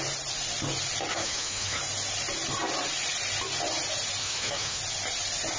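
Cubed pumpkin and Malabar spinach sizzling in oil in a metal kadhai while a spatula stirs them, with irregular scraping strokes against the pan over a steady frying hiss.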